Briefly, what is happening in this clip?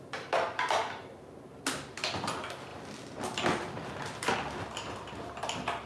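Off-camera handling at a manual die-cutting machine: an irregular string of clicks, knocks and rustling as the cutting plates, dies and cardstock are handled and run through.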